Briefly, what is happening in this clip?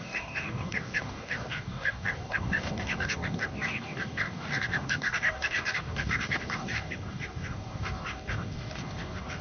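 A large flock of ducks and geese calling continuously, many short calls overlapping in a dense chatter. Underneath runs a steady tone that slides slowly down in pitch.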